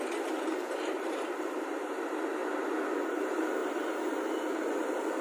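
Volvo tracked excavator running steadily as it tips a bucket of soil into a steel tipper truck body and swings back, a continuous mechanical noise with no distinct strikes.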